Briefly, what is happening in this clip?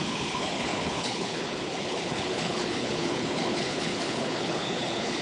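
An R142A subway train pulling into an underground station: a loud, steady rumble of wheels on rail with high squealing from the wheels and brakes, gliding in pitch as the train slows.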